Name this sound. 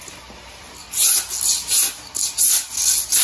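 floor scraper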